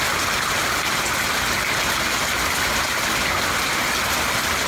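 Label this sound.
rain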